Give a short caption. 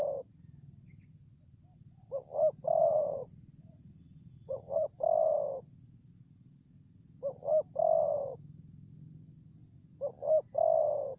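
Spotted dove cooing over and over.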